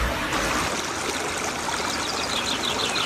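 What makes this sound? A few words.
stream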